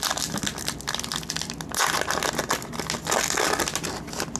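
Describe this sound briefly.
Foil wrapper of a Pokémon TCG booster pack crinkling and crackling as it is handled.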